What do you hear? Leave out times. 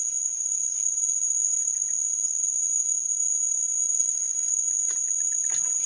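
Insects droning steadily at a high pitch.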